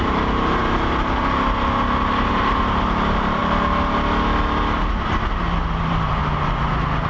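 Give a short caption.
Race car engine heard from inside the cockpit under racing load, its pitch climbing with acceleration and falling in steps as it slows and shifts down. A steady high whine and road and wind noise run underneath.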